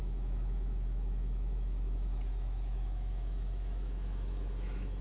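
Honda Civic ESi's D15B four-cylinder engine idling steadily right after a cold start.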